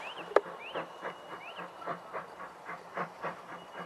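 Small steam tank locomotive No. 22 working a short goods train slowly, its exhaust beating in an even rhythm of about three to four chuffs a second. A single sharp knock sounds about half a second in.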